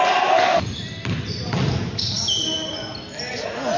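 Basketball being bounced on a hardwood gym floor during play, with players' voices in a large, echoing gym.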